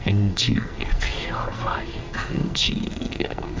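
A man's voice speaking softly, near a whisper, with a few faint computer keyboard clicks in the second half.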